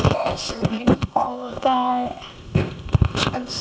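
A person's voice making wordless sounds in short held notes, over sharp clicks and knocks from the camera being handled, with a loud burst at the very start.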